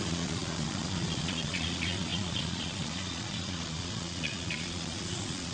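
Outdoor forest ambience: a steady low rumble, with a few short high chirps about one and a half seconds in and again near the end.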